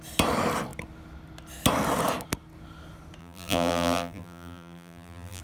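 Three crunching footsteps on loose gravel ballast, about a second and a half apart, over a faint steady hum.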